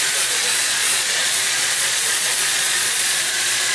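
Loud steady hiss with a faint low hum underneath.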